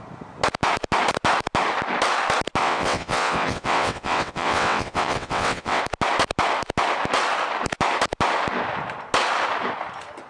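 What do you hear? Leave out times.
A short high beep.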